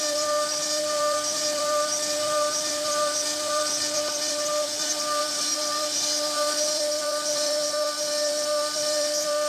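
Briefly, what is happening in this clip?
CNC router spindle running with a steady whine as its bit carves a wooden door panel, with a hiss from the cutting over it.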